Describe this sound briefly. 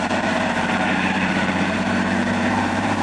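Heavy military diesel engines running as the vehicles drive off-road, in three shots: first a T-55T armoured recovery vehicle.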